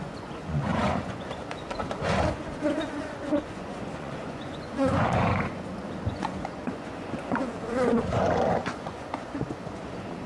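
Flies buzzing close by in short passes that come and go, with several louder half-second bursts and a few sharp clicks between them.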